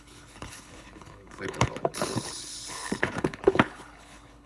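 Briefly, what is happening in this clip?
A cardboard-backed plastic blister pack of Pokémon cards being torn open by hand, the clear plastic crinkling and the card backing tearing in repeated irregular bursts as the blister is peeled away.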